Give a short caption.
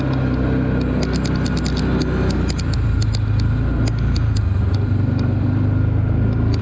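Polaris Ranger XP 1000 UTV's twin-cylinder engine running steadily as the vehicle drives through tall grass, with muffled voices in the cab.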